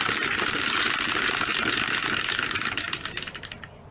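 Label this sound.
dice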